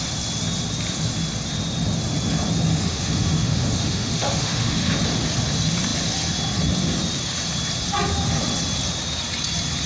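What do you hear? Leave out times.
Large fire burning through a vehicle repair workshop: a steady, loud roar with a few sharp pops.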